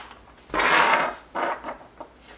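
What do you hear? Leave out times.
Hand-driving small machine screws with a Phillips screwdriver to fix steel mounting brackets to a battery's metal case.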